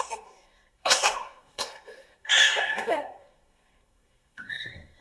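A child's voice in three short, sharp outbursts with quiet between, the loudest about two seconds in, sounding like coughs or giggles.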